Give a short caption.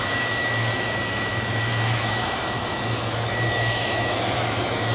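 Boeing 757-300 airliner's jet engines running as it taxies.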